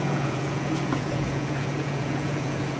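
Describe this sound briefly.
Steady electric hum of an aquarium pump running, with water bubbling and trickling in the acrylic sump.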